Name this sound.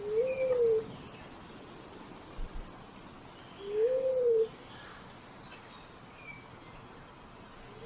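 dove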